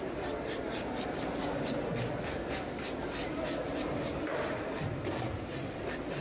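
Hand-held fish scaler scraping the scales off a whole fish in rapid, rhythmic strokes, with a couple of sharper knocks.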